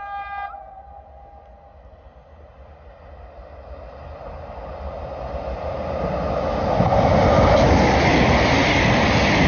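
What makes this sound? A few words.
train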